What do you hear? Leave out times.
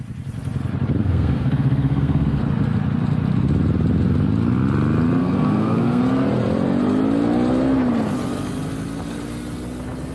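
Kawasaki Z400 parallel-twin engine under way.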